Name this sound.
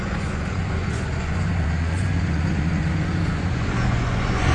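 engine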